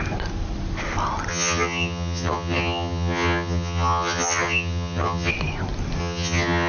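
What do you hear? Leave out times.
Long acrylic nails clicking and tapping against each other close to a microphone: many quiet, sharp, irregular clicks.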